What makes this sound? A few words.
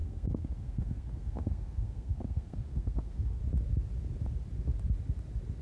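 microphone noise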